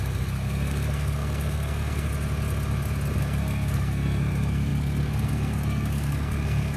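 UTV engine running steadily as the side-by-side drives along, a continuous low hum with no change in pace.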